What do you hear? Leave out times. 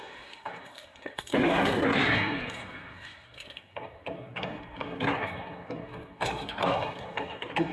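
Door sounds.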